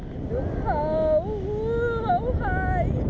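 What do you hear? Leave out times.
Steady rush of wind buffeting the action camera's microphone as the tandem paraglider flies.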